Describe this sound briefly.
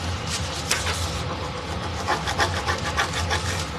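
A small burnishing tool rubbing a rub-on transfer onto a wooden cutting board: faint scratchy strokes.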